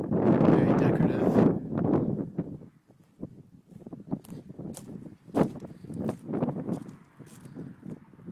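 Loud rustling noise on the microphone for the first two to three seconds, then scattered footsteps and light knocks as someone walks with a handheld camera.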